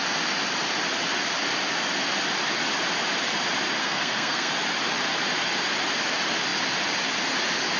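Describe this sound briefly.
Steady, unbroken rush of water from the Iguaçu Falls cascades and the churning river below.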